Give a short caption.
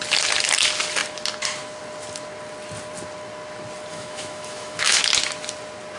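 Crinkling of packaging being handled, in two bursts.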